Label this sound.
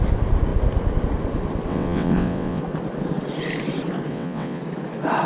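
wind noise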